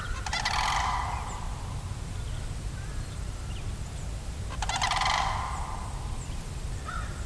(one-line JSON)
{"title": "Grass Lake Sanctuary - Sandhill Cranes", "date": "2010-07-18 03:25:00", "description": "The call of a sandhill crane as it walked with its partner while eating cut grass at Grass Lake Sanctuary.\nWLD, Grass Lake Sanctuary, phonography, birds, sandhill cranes, Tom Mansell", "latitude": "42.24", "longitude": "-84.07", "altitude": "293", "timezone": "America/Detroit"}